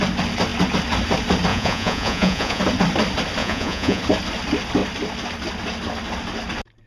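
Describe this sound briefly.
Golden Motor L-05 electric outboard running under way with a steady hum and a rapid rattle of vibration, because its mounting clamp has worked loose on the boat's transom.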